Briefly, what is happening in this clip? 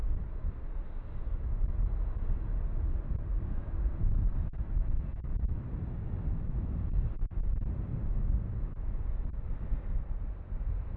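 Jet airliner engine noise heard outdoors: a landing twin-engine widebody's engine noise dying away.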